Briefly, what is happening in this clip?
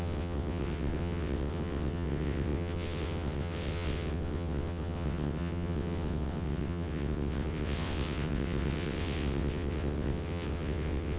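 Suzuki motorcycle engine running at speed on the open road under heavy wind rush on the microphone.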